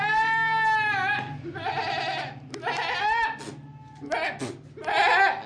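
A man's voice imitating the bleating of a young goat: about five wavering bleats, the first held for more than a second and the later ones shorter.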